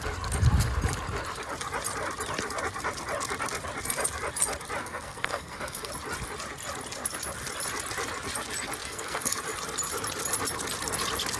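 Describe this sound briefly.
Dogs panting at close range.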